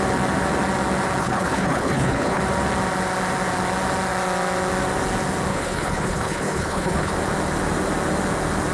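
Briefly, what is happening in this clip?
Cheerson CX-20 quadcopter's electric motors and propellers in flight, heard from the drone's own camera.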